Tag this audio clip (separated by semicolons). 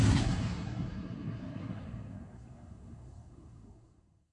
bang; bomb; boom; explode; explosion; firework; fireworks; gun; missile; rocket; war